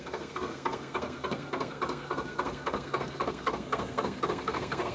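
Air-cooled Lister diesel engine ticking over on a narrowboat, a steady rhythmic clatter of about six beats a second over a low hum.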